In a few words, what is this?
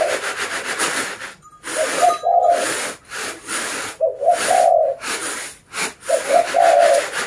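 dove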